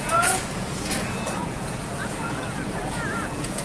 Flushing, Queens, NY, USA - New World Mall J Mart 1
Standing next to the durian fruit display in the produce section of J Mart Supermarket